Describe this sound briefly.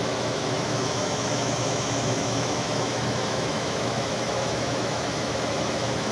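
Steady, even rushing air noise, like a ventilation fan running, with no changes.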